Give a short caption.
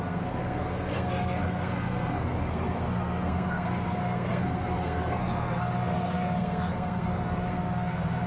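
Vaporetto (Venetian water bus) engine running steadily at cruising speed, heard from inside the passenger cabin as a loud, even drone with a steady whine.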